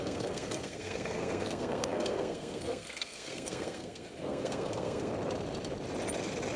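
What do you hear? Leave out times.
Mountain bike riding fast downhill on a dirt and gravel trail: a steady rush of wind on the microphone mixed with tyre noise and short rattles from the bike.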